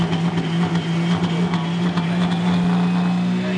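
Pro stock pulling tractor's turbocharged diesel engine revved and held at high rpm on the starting line, one steady pitch, before it launches the pull.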